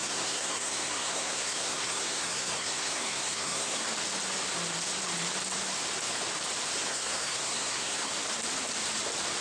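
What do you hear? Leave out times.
Steady rain falling: an even hiss with a fine patter of drops.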